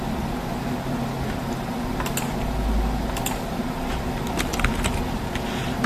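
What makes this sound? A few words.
computer mouse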